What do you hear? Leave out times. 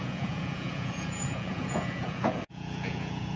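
Heavy diesel engines of dump trucks and construction machinery running steadily in a low, continuous hum.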